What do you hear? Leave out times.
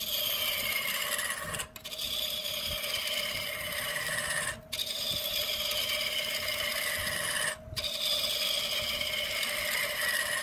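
Wood lathe with a turning tool cutting into a spinning wooden blank.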